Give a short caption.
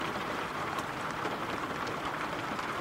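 Steady rain: an even, dense patter of falling rain, with a few faint sharper drop ticks.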